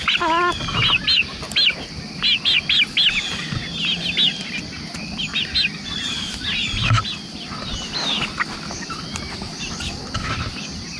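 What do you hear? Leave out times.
Backyard poultry calling: young chickens giving quick strings of short high peeps, mixed with goose honks.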